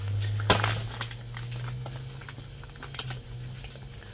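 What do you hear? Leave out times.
Crinkling and light clicks of MRE plastic food pouches being handled.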